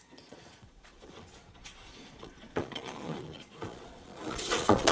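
Plastic car bumper cover being worked loose and handled: scraping and knocking of plastic, building up, with several loud sharp clacks near the end.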